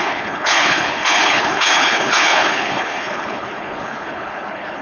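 Hammer blows on steel, five of them at a steady pace of about two a second, each ringing briefly. They come as a mobile crane's red lattice jib section is being fitted.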